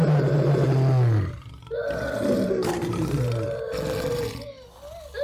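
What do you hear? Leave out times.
Lion roars.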